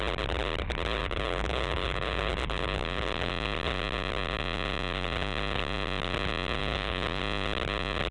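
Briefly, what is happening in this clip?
Wind buffeting the microphone of a bike-mounted camera during a fast road-bike descent: a loud, steady rush of noise, heaviest in the low end.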